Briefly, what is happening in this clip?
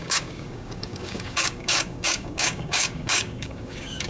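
Hand ratchet with a T40 Torx socket clicking as it is swung back and forth to undo the idle control valve bracket bolts.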